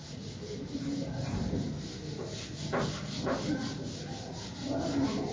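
Whiteboard eraser rubbing across a whiteboard: faint, repeated wiping strokes, with two light knocks about halfway through.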